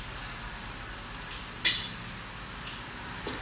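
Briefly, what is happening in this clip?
Wooden spatula knocking against a cooking pan: three short clicks.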